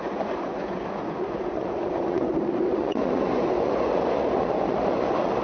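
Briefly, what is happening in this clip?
Steady running noise of a passenger train's wheels on the rails, heard from the rear of the last car at speed.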